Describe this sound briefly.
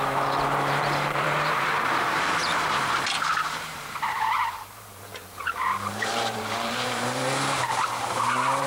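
Small rally hatchbacks driven hard: engines revving high, the note dropping back and climbing again with each gear change or lift, with tyres skidding on loose gravel.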